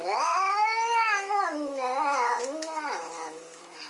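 A domestic cat giving one long, drawn-out yowl that rises in pitch, then falls and wavers before fading out near the end.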